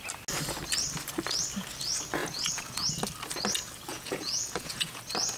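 Wooden chopsticks clicking and tapping against porcelain plates and a metal tray as rice noodles are picked up. A short rising chirp repeats in the background about twice a second.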